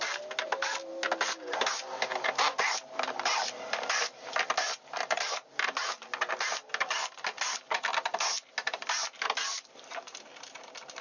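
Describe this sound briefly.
Cordless drill backing screws out of a keyboard's plastic bottom case in short repeated runs, its motor whine wavering, with many clicks from the screws and handling in between.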